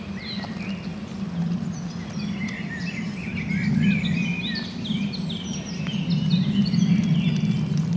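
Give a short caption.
A chorus of several songbirds singing and calling at once, with short overlapping chirps and trills.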